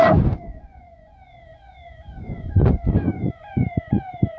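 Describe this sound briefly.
Police vehicle siren in a fast yelp.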